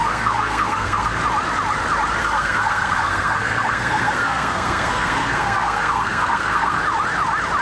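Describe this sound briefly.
Several emergency vehicle sirens sounding at once, slow rising-and-falling wails overlapping with a fast yelp that runs throughout.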